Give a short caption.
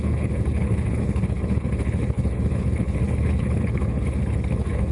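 A modified race car's engine idling loudly, heard from inside the cockpit.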